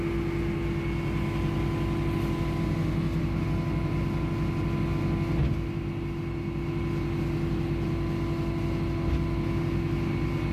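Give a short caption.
Edmiston hydraulic sawmill running steadily while a log is sawn.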